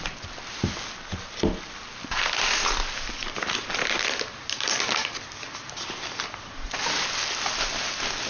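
Plastic packaging and bubble wrap crinkling and rustling as it is handled, in several bursts. Two light knocks in the first two seconds as a small cardboard box is set on a wooden table.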